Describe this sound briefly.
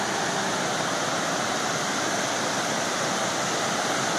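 Waterfall cascades rushing steadily over limestone ledges into a pool, growing slightly louder over time.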